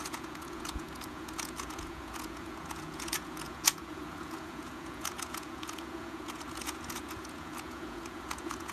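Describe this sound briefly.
Metallized 3x3 Rubik's cube being turned by hand, its layers clicking and clacking in quick, irregular succession over a steady low hum.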